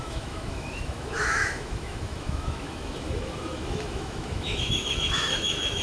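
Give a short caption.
Crow cawing.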